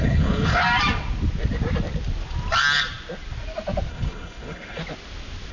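White Chinese geese honking: a rising call about half a second in, then a shorter, louder honk about two and a half seconds in, followed by a few fainter calls.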